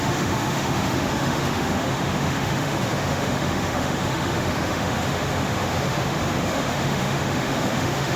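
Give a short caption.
Sonalika WorldTrac 60 tractor-mounted Vikas combine harvester working through the crop: a steady, loud diesel engine hum mixed with the constant noise of its harvesting machinery.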